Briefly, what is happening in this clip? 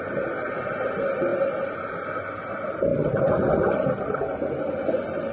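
Underwater recording of a scuba diver breathing.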